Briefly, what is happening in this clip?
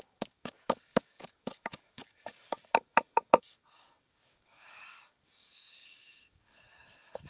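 Wooden pestle pounding red chilies in a wooden mortar.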